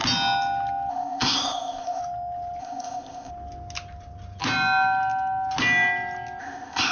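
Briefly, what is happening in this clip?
Gunshots hitting steel targets, each shot followed at once by the ringing clang of the struck plate.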